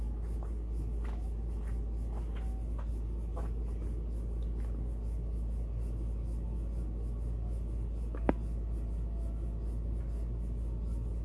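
Steady low background hum with a few faint short chirps early on, and one sharp click about three-quarters of the way through.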